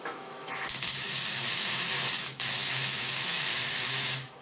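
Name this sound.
MIG welder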